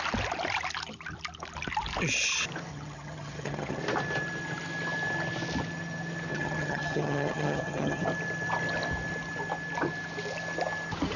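Water splashing and sloshing as a fish is lowered by hand into the river and released, ending in a short sharp splash about two and a half seconds in. After that comes a quieter stretch with a low steady hum and a thin, steady high tone held for about seven seconds.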